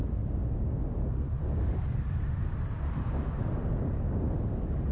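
Steady low rumble of wind buffeting the microphone, mixed with the running and road noise of a moving vehicle.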